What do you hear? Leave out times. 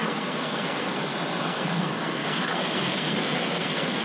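Steady rushing of a waterfall.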